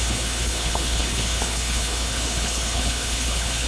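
Steady, even hiss with a low electrical hum underneath: room tone and microphone noise.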